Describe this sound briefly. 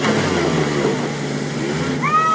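Heavy diesel engine running steadily.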